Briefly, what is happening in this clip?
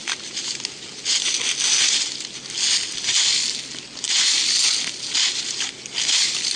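Dry leaf litter crunching and rustling in irregular bursts as it is scraped and cleared by hand.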